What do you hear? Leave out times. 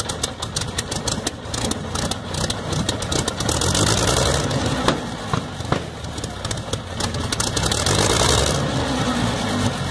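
Rolls-Royce Griffon Mk 58 V12 aero engine, 36.7 litre, running on a test trailer with its propeller turning.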